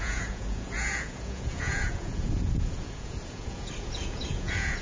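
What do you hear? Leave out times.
A bird calling from the tree canopy: six separate calls in two sets of three, with a pause between the sets.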